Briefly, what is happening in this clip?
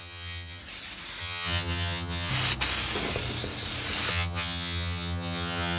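Aerosol spray-paint can spraying: a steady hiss broken by many short pauses between passes.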